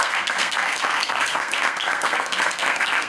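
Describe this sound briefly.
Audience applauding.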